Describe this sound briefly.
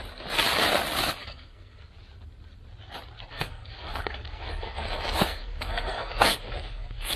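Dry paper wasp nest being pulled apart by hand.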